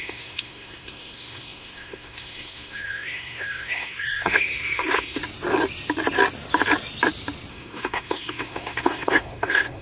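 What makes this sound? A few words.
insects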